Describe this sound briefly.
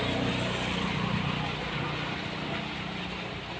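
An engine running.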